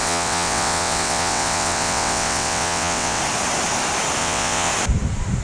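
Fountain jets splashing down into a stone basin: a steady, even rush of falling water. About five seconds in, it cuts off abruptly and gives way to an uneven low rumble.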